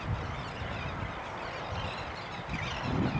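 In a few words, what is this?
birds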